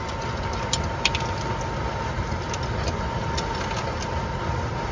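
A dog eating dry kibble from a metal bowl, with scattered faint crunches and clicks, over a steady low hum with a faint high whine.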